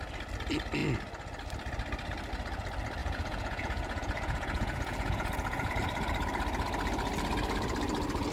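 Massey Ferguson 35 tractor engine running steadily while pulling a cultivator, with its "kit-mit kit-mit" chug, getting louder as the tractor comes closer. A brief sharp sound about a second in.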